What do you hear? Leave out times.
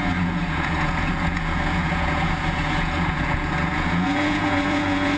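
Honda FL400 Pilot's single-cylinder four-stroke engine running under load, revs climbing and easing off several times as it drives.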